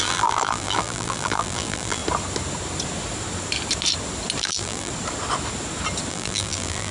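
Metal spatula scraping and clicking against a cast-iron skillet just after the start, then a few sharp clicks and light rustles about three and a half and four and a half seconds in as the spatula is set down on paper and things are handled.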